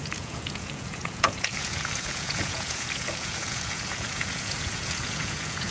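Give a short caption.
Crevalle jack fillets frying in butter and garlic in a pan.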